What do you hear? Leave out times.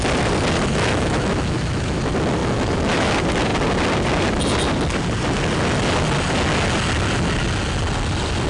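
Steady road noise from riding a motorbike through city traffic: wind rushing on the microphone over the engine's hum and the sound of other motorbikes and vehicles nearby.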